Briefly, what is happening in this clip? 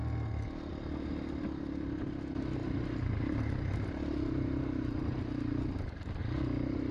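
Single-cylinder Crossfire 250 dirt bike engine running under way.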